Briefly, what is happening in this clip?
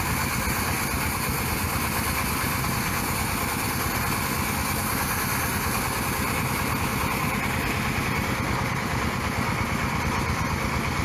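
Small stationary engine driving a water-well drilling rig, running steadily.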